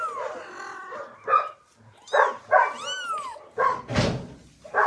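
Newborn kittens mewing: several thin, high cries that rise and fall, among short, sharp barks or yaps, the loudest of them near the end.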